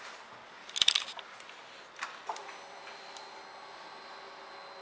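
Motorcycle ignition key jangling and clicking about a second in, then a click as the ignition comes on and a steady electrical whine starts, typical of the 2015 Yamaha FJ-09's fuel pump priming while the dash runs its start-up check.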